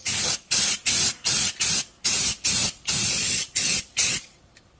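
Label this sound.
spray can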